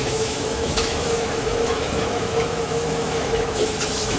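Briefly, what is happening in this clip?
Metal spatulas and ladles scraping and clanking against woks as noodles are stir-fried over gas burners.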